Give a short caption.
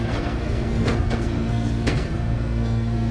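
Shizuoka Railway 1000 series electric train standing still, heard from the cab: a steady hum from its onboard equipment, with a couple of sharp clicks.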